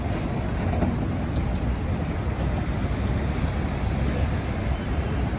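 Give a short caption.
Steady traffic noise from a city road.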